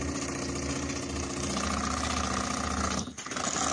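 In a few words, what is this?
model steam engine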